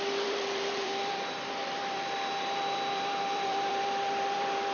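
PADE 5-axis CNC wood router running idle: a steady hiss with a steady whine held under it.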